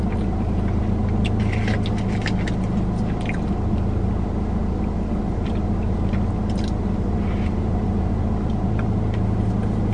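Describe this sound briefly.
Steady low drone of a car's engine running at idle, heard from inside the cabin, with faint chewing and small clicks of utensils or food now and then.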